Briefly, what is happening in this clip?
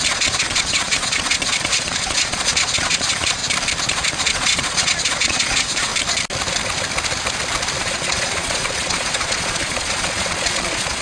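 Vintage single-cylinder stationary engines running one after another, each with a fast, even exhaust beat.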